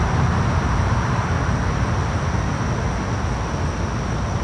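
Crickets chirring in a steady, unbroken high chorus over a faint hiss and low rumble of outdoor background noise.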